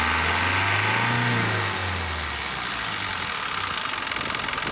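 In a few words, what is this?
diesel engine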